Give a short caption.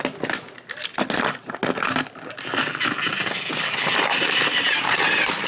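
Close handling noise: plastic toy train track pieces and a toy engine being knocked and moved about, with scraping and rustling right at the microphone. Several sharp knocks stand out.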